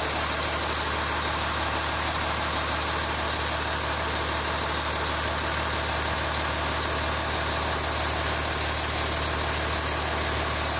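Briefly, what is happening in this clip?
Fire engine's diesel engine idling, a steady low hum, with one short knock late on.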